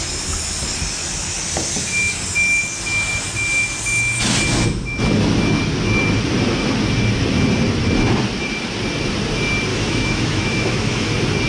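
High-pressure car wash wand spraying water against a vehicle's side, a steady rushing spray that briefly breaks and comes back stronger about four and a half seconds in. Through it, a high beep repeats steadily from about one and a half seconds in: the self-serve bay's warning that the paid time is running out.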